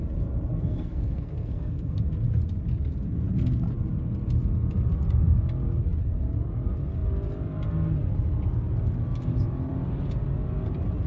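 A car heard from inside its cabin while driving: a steady low rumble of engine and road noise, with the engine note sliding up and down as the speed changes.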